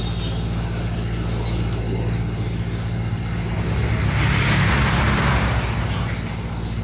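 A steady low hum. A rushing noise swells from about three seconds in, peaks around five seconds and fades away.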